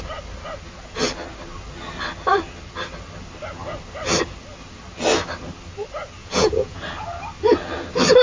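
A young woman sobbing in pain as a wound on her back is dressed: sharp, gasping breaths about once a second, some catching into a short whimper.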